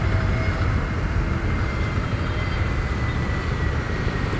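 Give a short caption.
Jet airliner noise as an IndiGo Airbus A320-family jet comes in to land.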